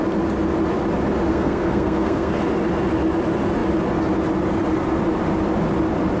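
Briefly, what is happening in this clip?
Inside the cab of a 1948 Swedish class Hg electric locomotive under way: the loud, steady drone of its noisy cooling fans mixed with running noise from the wheels and track.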